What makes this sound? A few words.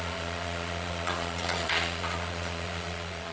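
angle grinder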